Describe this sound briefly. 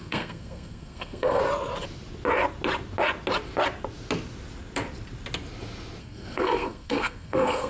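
A utensil scraping and stirring around a pot of chocolate, cream and butter melting over boiling water in a bain-marie.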